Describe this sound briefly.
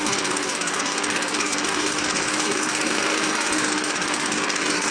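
Victa Commando lawn mower's two-stroke Powertorque engine, warmed up, running at a steady speed.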